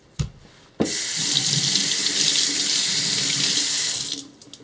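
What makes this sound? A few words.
water tap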